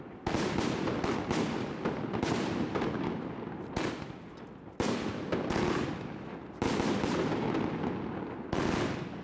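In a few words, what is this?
fireworks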